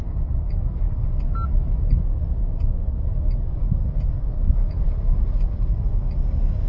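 A vehicle driving along a highway: steady deep rumble of road and engine noise. Over it runs a faint regular tick, about three every two seconds, and a short beep about one and a half seconds in.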